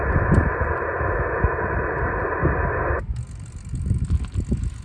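Yaesu FT-991A transceiver's speaker hissing with band static on 40 m lower sideband, the hiss cut off above about 2.5 kHz by the receive filter. A little over three seconds in, the static stops abruptly, leaving only low rumbling and thumps.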